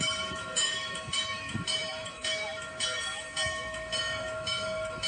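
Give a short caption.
Norfolk & Western 611, a J-class 4-8-4 steam locomotive, moving off: its exhaust beats fall into an even, slow rhythm and fade as it draws away, over a steady high whine.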